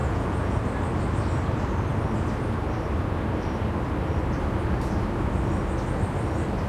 Medellin City Atmosphere Stereo
Ambience o atmosphere from Medellin with cars passing by and the city-noise Stereo. Recorded with Zoom H3-VR.
Atmosphere, City-Sound, Urban, Ambience, City-Noise